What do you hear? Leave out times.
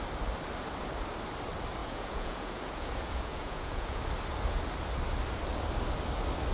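Ocean surf breaking and washing in over a shallow beach: a steady rushing wash with a strong low rumble underneath.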